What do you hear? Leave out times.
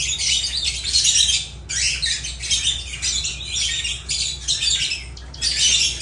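Lovebirds (Agapornis) chattering nonstop in rapid, shrill, high-pitched squawks and chirps, over a steady low hum.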